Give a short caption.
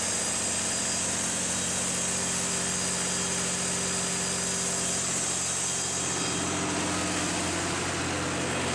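Cummins KTA19-G2 turbocharged inline-six diesel engine of a 400 kW standby generator set running at a steady governed speed, a loud, even drone with no change in pitch.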